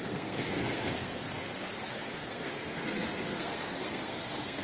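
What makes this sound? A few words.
sea waves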